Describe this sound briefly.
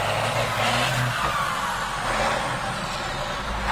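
Eight-wheeled off-road trial truck's engine labouring and revving as it climbs through mud, its pitch rising and falling.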